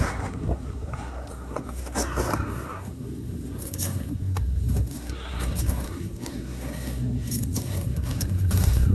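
Wind buffeting the microphone in a low, uneven rumble, with scattered light crunches and scrapes.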